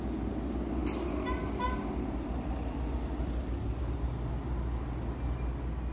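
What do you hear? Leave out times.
Truck engine rumbling in street traffic.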